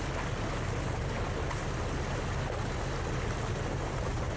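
Floodwater rushing into a curbside storm drain inlet: a steady, churning wash of water with a strong low rumble underneath.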